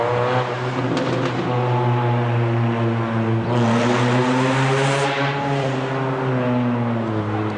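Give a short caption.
EMD GP38-series diesel locomotives' 16-cylinder engines working as the freight moves slowly, their pitch rising and falling with the throttle.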